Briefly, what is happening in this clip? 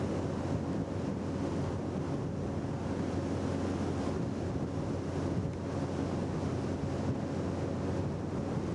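Wind buffeting the microphone on a ferry's open deck, over the steady low hum of the ship's engines and the rush of sea water along the hull.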